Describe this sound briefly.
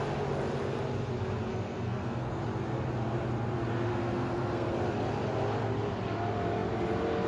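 Dirt late model race cars' engines running hard around a dirt oval, the engine notes rising and falling as the cars go through the turns and down the straights.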